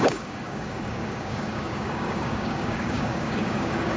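A golf club striking a teed-up ball on a tee shot: one sharp crack about a quarter second in, with a brief ring after it. A steady outdoor background murmur follows.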